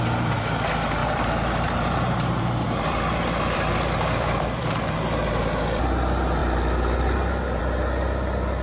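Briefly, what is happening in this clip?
Caterpillar 518 cable skidder's diesel engine running under load as the machine drives up dragging a hitch of logs, with a few sharp knocks along the way.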